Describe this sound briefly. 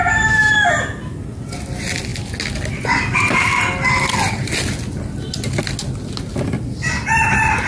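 A rooster crowing in the background.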